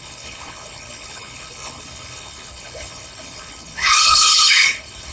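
A parrot's single loud call, a little under a second long, about three and a half seconds in, its pitch wavering slightly.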